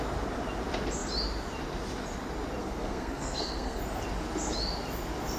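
Class 170 Turbostar diesel multiple unit approaching at low speed, a steady low engine and rail rumble. A bird calls over it three times, each a short high chirp falling in pitch.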